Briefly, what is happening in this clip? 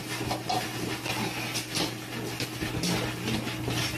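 Cats eating dry kibble from plates: faint, scattered crunches and clicks over a low steady hum.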